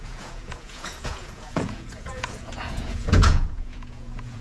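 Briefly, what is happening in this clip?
Walking and handling noises at a home breaker panel: its metal door is opened and a tripped circuit breaker is switched back on, with scattered knocks and clicks and one loudest knock late on. A steady low hum runs underneath.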